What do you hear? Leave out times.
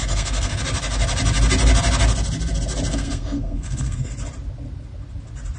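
Pencil lead scratching faintly across paper as a thick line is drawn and shaded.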